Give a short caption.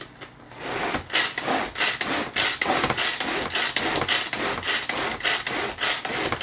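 Tupperware pull-cord food chopper pulled over and over in quick succession, a rasping whir with each pull as the blades spin through chopped red pepper in the container.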